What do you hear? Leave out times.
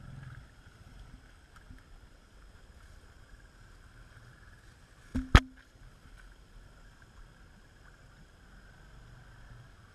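ATV engine running with a pulsing exhaust note as it drives into deep water. It gets louder under throttle.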